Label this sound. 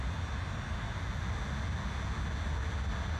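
firework shell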